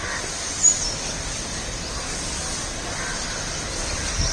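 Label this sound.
ambient noise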